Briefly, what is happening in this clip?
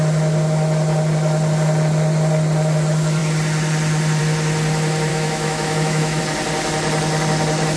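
Random orbital sander running steadily with a constant motor hum, its 80-grit pad sanding across painted MDF.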